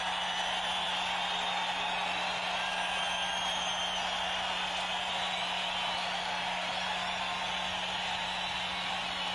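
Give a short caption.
Large concert crowd cheering steadily, with many whistles and whoops rising and falling over the roar, and a faint steady hum underneath.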